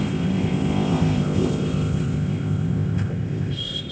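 Road traffic: a small Suzuki hatchback's engine passes close at the start, then a steady motor hum from passing vehicles. A brief high-pitched tone sounds about three and a half seconds in.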